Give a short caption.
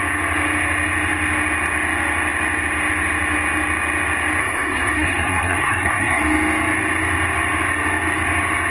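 Diesel tractor engine running steadily under load while towing a pull-type scraper that is cutting and filling with dirt.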